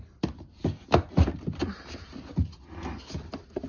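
Eyeshadow palettes knocking and clacking against each other and the drawer as they are pushed and shifted, in a series of separate sharp knocks.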